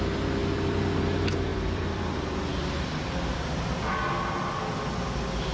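Steady hum and noise of running machinery, with higher steady tones joining about three and a half seconds in.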